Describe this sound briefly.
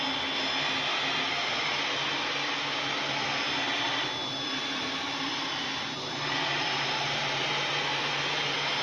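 Mini CNC router's 500 W spindle whining steadily at high speed while stepper motors drive the gantry and head around, running in the air with no workpiece.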